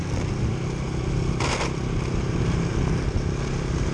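Motorcycle engine running steadily on the move, with a short rush of noise about one and a half seconds in.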